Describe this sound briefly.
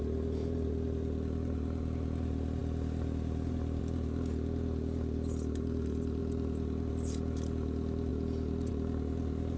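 Suzuki Bandit 650N's inline-four engine idling steadily, with no revving. A few faint light clicks are heard here and there.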